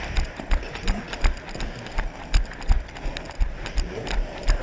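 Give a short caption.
Quick, regular footfalls of airsoft players running on a debris-strewn concrete floor, picked up by their body-worn cameras along with the rattle and knock of their gear.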